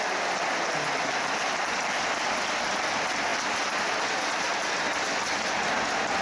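Large arena crowd applauding steadily, a dense even patter of many hands clapping.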